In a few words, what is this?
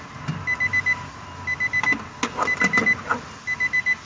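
car chime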